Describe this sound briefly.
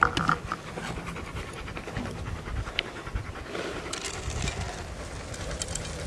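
A dog panting steadily.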